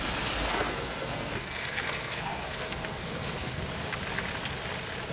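Steady rain, heard from inside a vehicle, with a few faint clicks from equipment being handled in a hard storm case.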